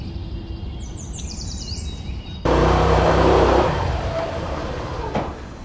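Outdoor ambience of birds chirping over a low traffic rumble. A little under halfway through it jumps louder, with a motor vehicle's engine hum that fades away, and two faint knocks come near the end.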